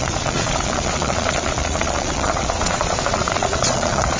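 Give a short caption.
Curry broth at a rolling boil in an aluminium pot, bubbling steadily with small pops.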